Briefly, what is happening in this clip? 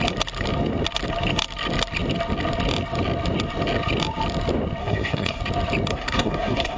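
A 36-inch Coker unicycle tyre rolling down a gravel dirt trail, picked up by a GoPro mounted close to the wheel: loud, constant crunching and rattling.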